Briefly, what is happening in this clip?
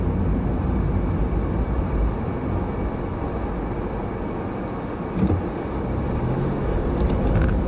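Car driving slowly, heard from inside the cabin: a steady low rumble of engine and tyres on the road.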